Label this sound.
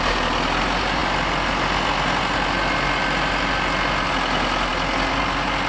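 tractor engine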